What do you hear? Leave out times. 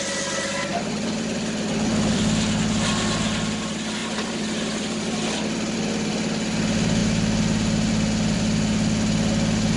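Circular sawmill running: the large circular blade spins and saws through a log on the carriage, over a steady droning hum from the mill.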